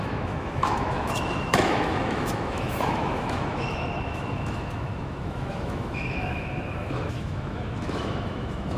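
Tennis ball struck by rackets and bouncing on an indoor hard court: a few sharp hits, the loudest a forehand struck close by just under one and a half seconds in, ringing on in the hall.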